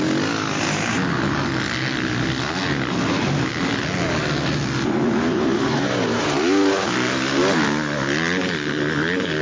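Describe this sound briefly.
Several motocross bikes racing, their engines revving up and down with the throttle and gear changes, several engine notes overlapping.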